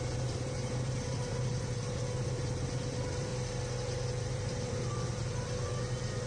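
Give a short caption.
A motor running steadily at constant speed: a low hum with a fainter steady tone above it, unchanging throughout.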